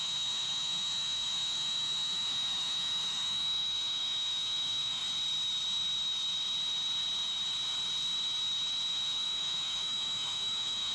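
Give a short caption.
Brazing torch flame burning steadily as it heats a copper refrigerant-line joint for brazing: a loud, even hiss with a steady high whistle over it.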